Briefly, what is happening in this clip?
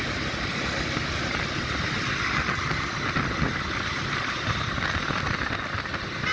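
Highway traffic noise heard from a moving motorcycle riding alongside a multi-axle coach.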